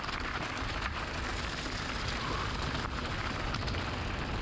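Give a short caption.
Wind buffeting the microphone of a point-of-view action camera on a mountain bike riding fast downhill, with the tyres crunching and the bike rattling over loose gravel and stones.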